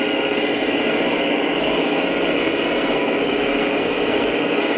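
Simulated diesel engine idling steadily, played through the speaker of an RC scale model's engine sound module.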